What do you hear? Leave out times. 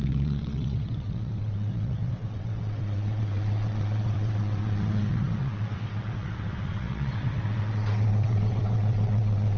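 Straight-piped Holden Commodore SV6 V6 engine running with no mufflers.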